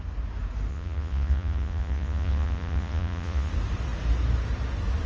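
Steady city street traffic noise with a deep, uneven low rumble and no distinct events.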